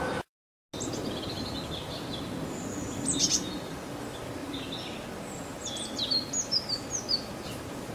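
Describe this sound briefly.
Outdoor ambience.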